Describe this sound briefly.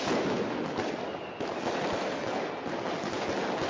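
Dense New Year's Eve fireworks: many bangs and crackles overlapping without a break, with a few high whistles among them.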